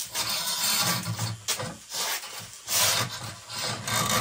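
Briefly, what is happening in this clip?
Wire snare cable being pulled through loops and rubbed along a wooden pole: irregular scraping and rubbing strokes.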